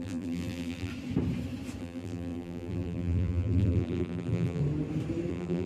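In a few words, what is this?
metro train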